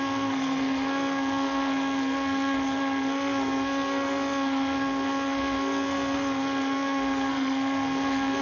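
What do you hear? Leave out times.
Countertop blender running continuously, blending a fruit smoothie, its motor holding a steady pitch.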